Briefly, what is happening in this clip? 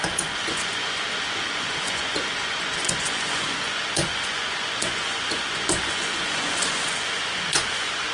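A fine-toothed comb worked through the poly yarn fibres of a fly held in the vise, giving a handful of faint, scattered clicks over a steady hiss.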